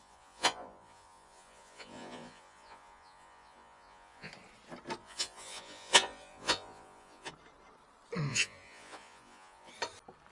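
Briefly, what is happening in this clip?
Scattered sharp clinks and knocks of metal pipes and fittings being handled during repair work on an electric water heater.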